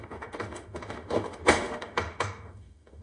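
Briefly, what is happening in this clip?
A screwdriver turning a Phillips screw into a metal drawer slide rail: a run of irregular clicks and scrapes.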